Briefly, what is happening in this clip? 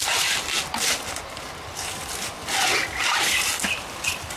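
Banana leaves being pulled and torn: irregular rustling and ripping in a few short bursts.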